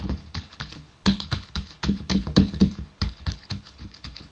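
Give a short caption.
Oiled hands patting and pressing a thin sheet of leavened dough flat in a round metal baking tray: rapid, irregular soft slaps and taps.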